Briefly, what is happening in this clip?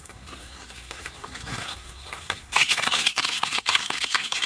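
Fresh coconut being scraped on a grater.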